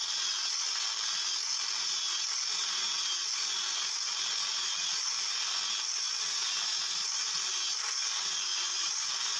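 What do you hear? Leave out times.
Angle grinder with a cutting disc running under load, cutting into a refrigerator compressor's metal casing in a steady, unbroken high whine.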